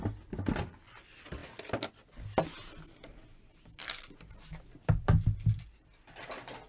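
Clear plastic blister tray being handled, crinkling and clicking in irregular bursts, with a louder cluster of rustles and knocks about three-quarters of the way through.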